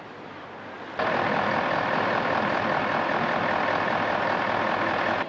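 Loud steady mechanical noise from a coach, starting abruptly about a second in and cutting off suddenly near the end.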